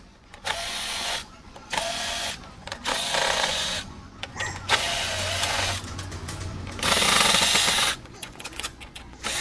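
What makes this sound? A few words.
cordless screwdriver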